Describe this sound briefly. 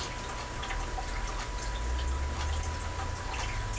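Steady background hiss and low rumble with a thin, constant high whine, flecked with scattered small clicks and ticks.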